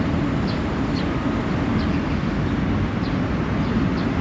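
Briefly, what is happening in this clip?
Outdoor park ambience: many short, scattered bird chirps over a steady low rumble of distant traffic.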